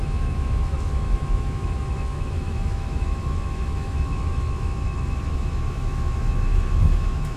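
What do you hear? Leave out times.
Airbus A320's twin jet engines spooling up for takeoff, heard from the cockpit.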